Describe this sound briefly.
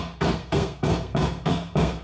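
Hammer driving nails into the wooden feet at the base of a plywood shelf unit.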